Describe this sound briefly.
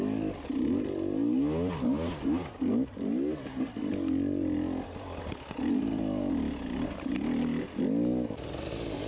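Dirt bike engine revving up and down in short bursts as the bike is ridden slowly over rocks.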